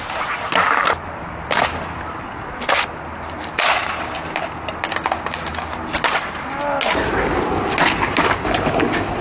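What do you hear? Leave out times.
Skateboards on asphalt.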